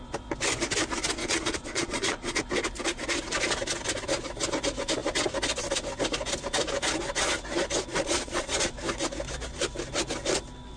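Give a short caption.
A hand tool scraping and shaving the weathered surface of old wooden planks in repeated strokes, throwing off curled chips.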